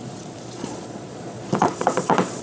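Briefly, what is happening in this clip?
Spatula scraping thick chickpea and avocado filling out of a plastic food-processor bowl.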